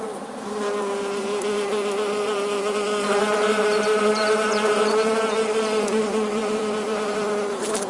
2 foraging bees
deux abeilles noires butinent des fleurs de bruyères en gros plan.
l'une et l'autre, parfois ensemble.
En fond sonore le bruit typique de la congrégation des mâles.
On entend les ajoncs craquer au soleil et quelques oiseaux.
Ile de Groix, Bretagne, France, été 2021
On peut écouter le son de la congrégation des mâles ici:
recorded withe Schoeps cmc6 mk41
recorded on Sounddevice 633
Two black bees (apis mellifera mellifera)are foraging, close up.
Background are flying lots of male bees. Birds, furze cracking at the sun
abeille, bee, beekeeping, bees, britany, butineuse, buzz, buzzing, groix, insect, insects, summer